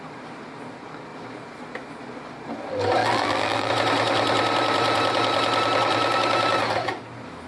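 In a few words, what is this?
sewing machine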